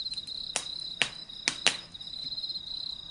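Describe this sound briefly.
Crickets chirping in a steady, pulsing high trill.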